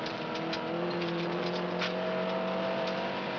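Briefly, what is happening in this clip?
Rally car engine at full throttle, heard from on board: its note climbs, drops and climbs again with each gear change and lift.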